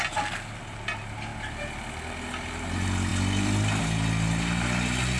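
Pickup truck engine pulling away while towing a trailer loaded with a mini excavator: a low engine hum that grows louder about two and a half seconds in as it accelerates.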